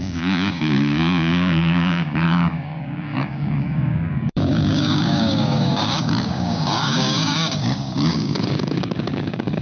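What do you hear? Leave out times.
Several motocross dirt bikes racing past on a dirt track, their engines revving up and down through throttle and gear changes.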